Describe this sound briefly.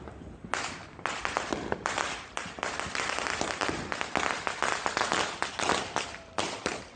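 Consumer fireworks going off.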